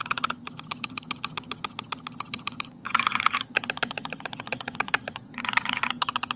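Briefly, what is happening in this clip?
Fast continuous typing on a GMMK Pro 75% mechanical keyboard with lubed, filmed Durock L7 linear switches and PBT keycaps: a dense run of key clacks.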